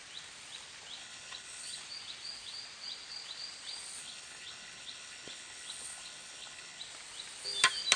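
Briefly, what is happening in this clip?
Outdoor forest ambience.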